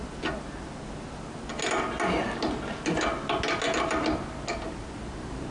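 Irregular sharp mechanical clicks and taps, about a dozen over three seconds, from hands working at a motorbike's handlebar controls and fittings.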